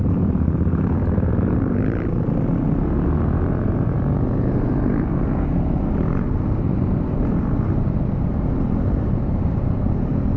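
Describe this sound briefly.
Motorcycle engine running under way.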